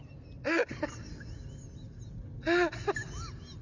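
Two short high-pitched vocal cries, about two seconds apart, over a low background murmur.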